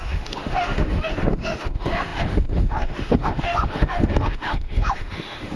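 A dog barking at intervals, mixed with voices calling out, including the handler urging the dog on, over a steady low rumble.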